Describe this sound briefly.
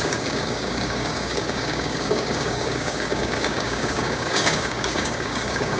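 A cooking spoon stirring taro leaves and onion in a hot metal pot, with scattered scrapes and light knocks of the spoon against the pot over a steady low hiss from the cooking food.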